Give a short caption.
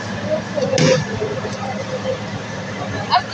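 Brief snatches of people's voices over steady background noise.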